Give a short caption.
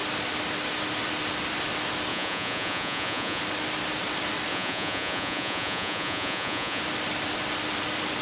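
Corded jigsaw running steadily as it cuts through a plywood wall panel: a constant hiss with a faint steady hum underneath.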